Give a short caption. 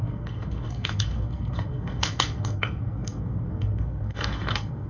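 Close-up eating sounds: a person chewing fast food, with many short wet mouth clicks and smacks over a steady low hum.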